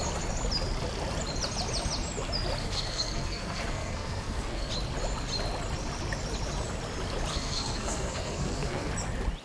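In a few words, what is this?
waterfall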